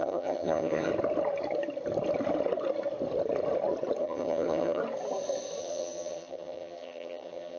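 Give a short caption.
Scuba diver breathing through a regulator underwater.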